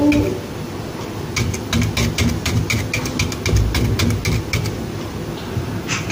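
Fork tines pricking a peeled apple half on a ceramic plate: a quick run of light clicks, several a second, as the tines go through the apple and strike the plate.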